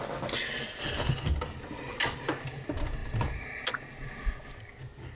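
Rubbing and rustling handling noise with scattered clicks, the sharpest knock about two seconds in.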